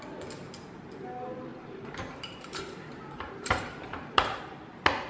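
Wooden rolling pin rolling dough out on a wooden chopping board: a low rolling rumble, then a few sharp wooden knocks in the second half as the pin strikes the board.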